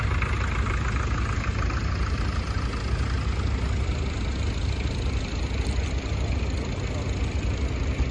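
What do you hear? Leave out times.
Vintage tractor engine running steadily while ploughing.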